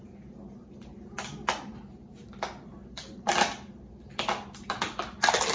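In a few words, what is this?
handling noise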